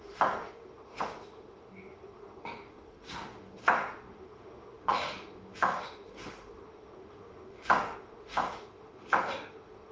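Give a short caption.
Kitchen knife slicing vegetables on a cutting board.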